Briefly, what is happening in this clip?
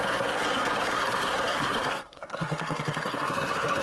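A few faint clicks.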